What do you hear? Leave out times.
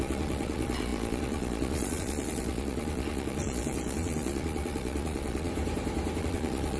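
Hammer-type revolving riveting machine running steadily with a mechanical hum.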